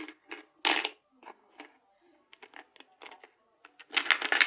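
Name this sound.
coins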